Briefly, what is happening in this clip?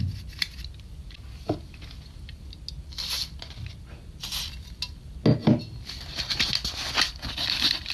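A clear plastic bag rustling and crinkling while a plastic toy train car is handled and pulled out of it, with a few sharp clicks and knocks of plastic.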